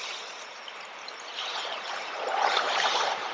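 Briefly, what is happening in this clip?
Small ocean waves breaking and washing up over a beach of seashells, with a hissing wash of foam.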